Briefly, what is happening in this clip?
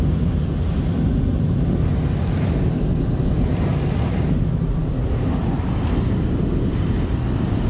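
Car wash dryer blowers, a Superior Hurricane dryer system refitted with Dryer Pros blowers with silencer hats, running loudly as a steady rush of air over a low motor hum, heard from inside the car.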